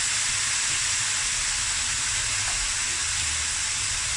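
Diced chicken breast frying in olive oil in a stainless steel pan, giving a steady sizzle.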